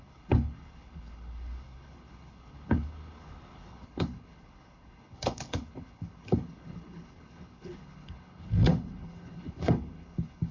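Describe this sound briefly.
Chef's knife cutting through raw carrots on a plastic cutting board.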